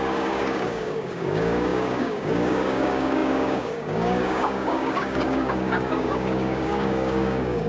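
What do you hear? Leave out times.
Side-by-side UTV engine heard from inside the cab while driving on sand.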